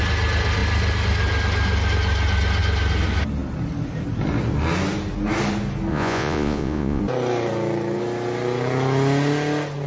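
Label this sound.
car engine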